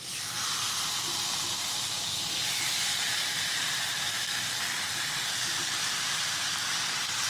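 Skin-on, bone-in chicken thighs sizzling in hot oil in a frying pan as they are laid in skin side down. The frying hiss is steady and even.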